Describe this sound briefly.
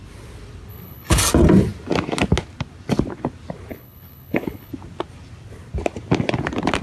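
Hands scraping and rustling through the packing of a foam-lined shipping box, digging through shredded-paper packing material.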